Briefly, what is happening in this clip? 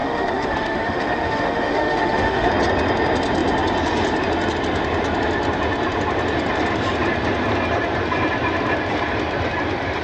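Diesel freight locomotives and their train rolling past, wheels clicking over rail joints.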